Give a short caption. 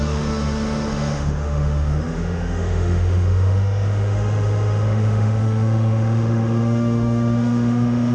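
Mercury Mark 28 two-stroke outboard driving a small hydroplane: the engine runs at a lower speed.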